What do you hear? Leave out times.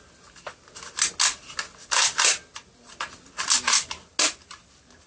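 Cheap plastic Spy Mission toy Beretta BB pistol being cocked and fired again and again: about ten short, sharp plastic snaps, several in quick pairs.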